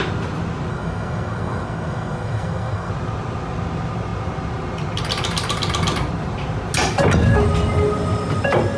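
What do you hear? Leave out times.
Inside a Puyuma Express tilting train (TEMU2000) as it comes into a station: steady running and ventilation noise.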